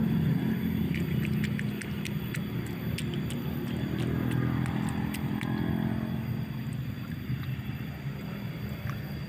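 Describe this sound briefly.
An engine running steadily in the background with a low hum.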